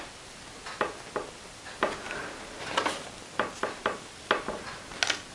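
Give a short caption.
Scattered clicks, taps and rustles of paper cut-outs, gauze and a plastic glue bottle handled on a table top.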